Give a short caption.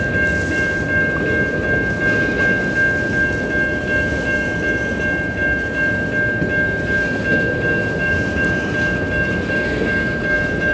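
Freight train of loaded tank cars rolling past, the wheels rumbling on the rails, with a steady high-pitched ringing tone over the rumble.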